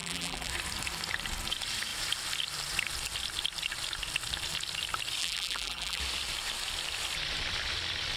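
Battered mushrooms deep-frying in hot oil in a wok: a loud sizzle that starts suddenly, crackling and popping most between about one and five seconds in, then settling into a steadier hiss.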